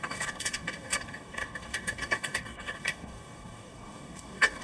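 Light, irregular metallic clicking of bolts being fitted by hand into the treadmill's upright crossbar bracket, quick ticks for about three seconds, then one louder click near the end.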